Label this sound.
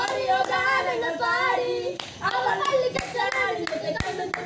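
hand clapping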